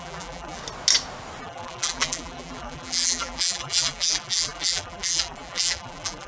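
Metal hand tool clicking as it is worked on a welder's ground cable and clamp: a few scattered clicks, then a steady run of about ten ratchet-like clicks, roughly three a second.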